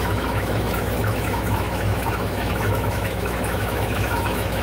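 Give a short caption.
Aquarium filter running: water trickling steadily over a low hum.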